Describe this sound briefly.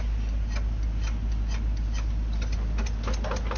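Yanmar single-cylinder diesel engine of about 11 hp being hand-cranked into life.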